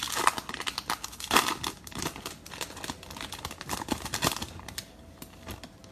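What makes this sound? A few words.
card pack wrapper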